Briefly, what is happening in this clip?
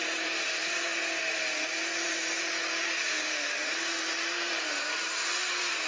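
Turbocharged pulling tractor's engine running flat out under full load while pulling a weight sled.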